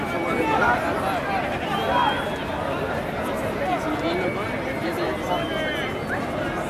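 Indistinct overlapping voices of players and spectators calling and chattering, with one short, sharp blast of a referee's whistle near the end.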